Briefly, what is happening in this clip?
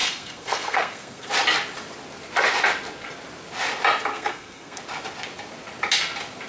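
Plastic rope-guide liner band being pushed by hand around a wire rope hoist drum, under the steel rope guide ring: irregular light clicks and scrapes of plastic against metal.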